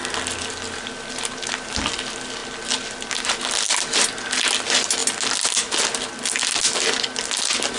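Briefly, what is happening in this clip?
Hands squishing and stretching a sticky bubblegum slime full of soft, spongy foam beads, giving irregular sticky clicks and crackles.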